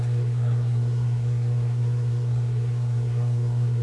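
A steady low hum, unchanging throughout, with a fainter higher tone above it.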